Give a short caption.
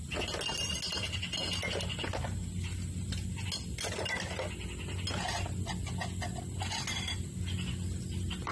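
Glasses and dishes clinking against each other now and then as they are hand-washed in a basin of soapy water.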